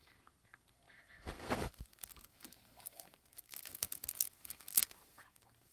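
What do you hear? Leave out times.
Plastic shrink-wrap being picked at and torn off a disc case, crinkling.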